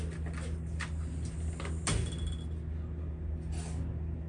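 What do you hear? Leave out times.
Scattered light clicks and knocks.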